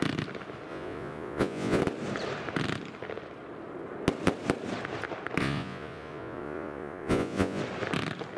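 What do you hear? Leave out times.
Firework battery (the Blink Box cake) firing shot after shot.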